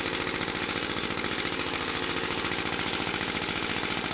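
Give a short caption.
Single-cylinder push lawn mower engine running steadily at idle on fuel vapor, drawn through a home-made PVC intake with a valve that sets the air-to-fuel ratio.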